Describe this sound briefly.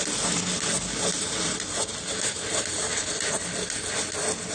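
Pen tracing on paper inside a clear plastic spirograph gear as it is turned around its ring: light scratching with a string of small irregular clicks.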